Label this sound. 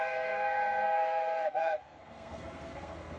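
steam whistle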